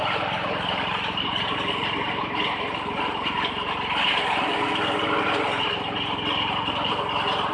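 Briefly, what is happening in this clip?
Grass chopper driven by a 6.5 hp petrol engine, running steadily while its six-blade cutter chops grass fed in through its pull-in rollers. The low engine note shifts a few times.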